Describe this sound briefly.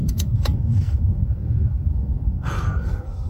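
Wind buffeting the microphone.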